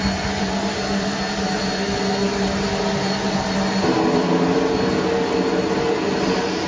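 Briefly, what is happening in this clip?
Baldwin 2-8-0 S160 steam locomotive hissing steam steadily, with a constant thin high whine over the hiss.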